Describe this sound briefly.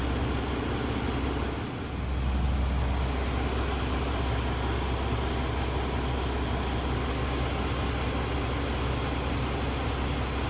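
Paccar MX13 six-cylinder diesel in a Kenworth T660 idling steadily, heard from inside the cab, as the engine warms up to purge air from a freshly refilled cooling system.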